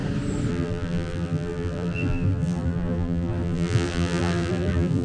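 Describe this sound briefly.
An engine running steadily at a low pitch that drifts slightly, over the wash of surf that swells and fades a couple of times.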